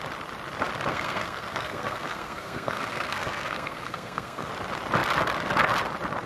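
Wind rushing past a microphone held out of a moving railway carriage's window, over the running noise of the train on the track. It swells briefly about half a second in and more strongly near the end.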